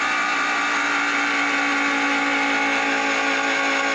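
Starter motor cranking a 1950 Ford flathead V8 with its cylinder heads off: a loud, steady whine at an even pitch with no compression beats, the engine spinning freely while the valves open and close.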